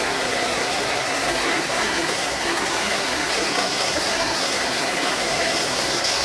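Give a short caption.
Steady roar of rushing air and engines on an Antonov An-12's four-turboprop transport in flight, heard from its open rear cargo ramp, with two constant humming tones running through it.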